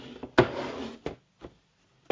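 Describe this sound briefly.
A hard plastic tool case is handled on a wooden workbench: it scrapes and rubs against the wood, with sharp plastic clicks and knocks from its latches and lid and from the cordless drill being lifted out.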